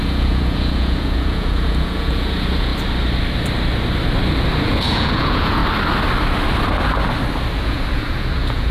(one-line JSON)
{"title": "Section, Heping East Road, Taipei City - Walking on the road", "date": "2015-06-04 15:19:00", "description": "Traffic Sound, Walking on the road", "latitude": "25.03", "longitude": "121.55", "altitude": "29", "timezone": "Asia/Taipei"}